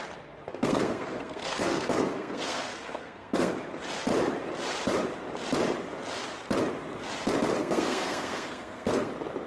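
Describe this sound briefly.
Aerial fireworks display going off constantly.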